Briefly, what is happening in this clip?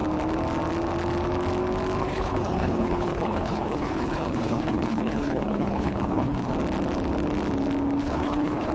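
Street stock race car's engine at racing speed, heard from inside the car.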